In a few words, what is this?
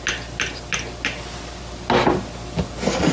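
soy sauce bottle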